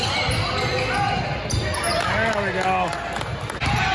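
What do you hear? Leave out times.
A basketball bouncing on a hardwood gym floor.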